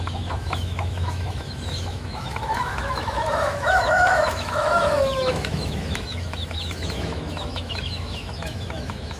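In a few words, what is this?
rooster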